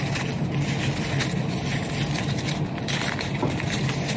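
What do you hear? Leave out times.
Folded sheet of letter paper crinkling and rustling in the hands as the pleats of an origami magic ball are pinched and reverse-folded.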